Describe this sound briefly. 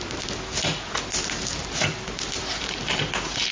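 Pink slime being pulled and stretched by hand, giving irregular sticky crackles and clicks.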